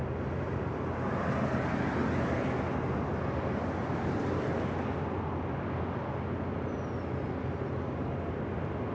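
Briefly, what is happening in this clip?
Four-engine Lockheed C-130 Hercules turboprops droning through takeoff and climb-out.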